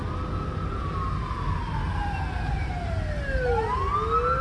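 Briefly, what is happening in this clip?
Steady low rumble of a car driving in city traffic.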